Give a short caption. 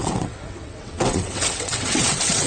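Plastic bubble wrap and cardboard packaging crinkling and rustling as a pan is unwrapped and lifted out of its box, with a few sharp knocks.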